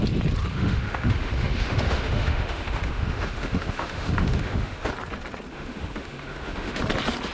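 Mountain bike ride heard through a wind-buffeted camera microphone: a steady low rumble of wind and rolling tyres with scattered clicks and knocks from the trail and bike, easing off in the second half.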